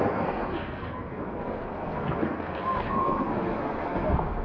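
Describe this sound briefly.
Small waves lapping and washing over sand at the water's edge, a steady wash of water noise.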